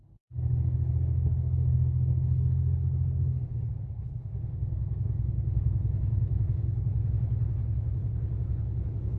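Steady low drone of a semi-truck heard from inside the cab. It starts abruptly less than half a second in, and its tone shifts slightly about three and a half seconds in.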